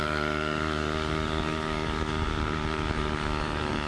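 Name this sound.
motorcycle engine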